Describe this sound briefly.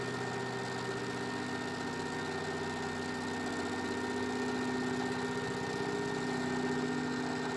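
Metal lathe running steadily through a cylindrical turning pass: the tool cuts the rusty, uneven outer skin off a raw steel bar, over a constant hum and a thin high whine.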